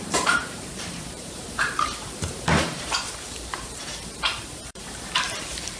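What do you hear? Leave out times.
Metal utensils, a knife and a slotted spoon, clicking and tapping against a metal baking tray of roast chicken.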